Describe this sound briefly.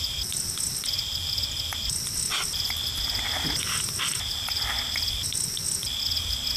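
Night insects chirping.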